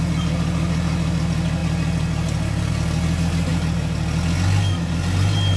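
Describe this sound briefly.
Jeep Cherokee XJ rock buggy's engine running low and steady as it crawls over a rock ledge, with a few short bursts of revving.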